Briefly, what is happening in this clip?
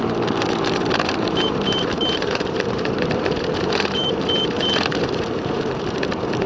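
Car engine and road noise while driving.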